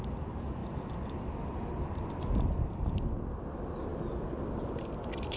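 Steady low rumble of wind buffeting the camera microphone. Near the end come a few light metallic clicks and rattles as the Rat-L-Trap lipless crankbait and its treble hooks are worked free of the fish's mouth.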